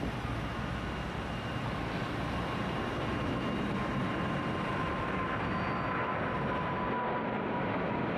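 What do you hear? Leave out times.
Boeing 777-300ER's GE90 turbofans at takeoff thrust, a loud steady jet roar with a fan whine that slowly falls in pitch as the airliner climbs past and away.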